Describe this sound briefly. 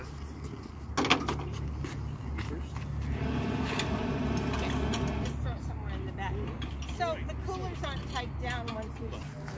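A motor running steadily at low speed.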